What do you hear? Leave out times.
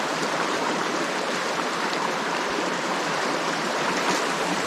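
River water rushing steadily over its bed, an even, unbroken sound.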